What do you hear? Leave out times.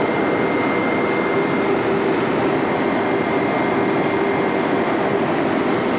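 Steady in-flight cabin noise of an MD-600N helicopter: the turbine and rotor system running with a constant low hum and a high whine.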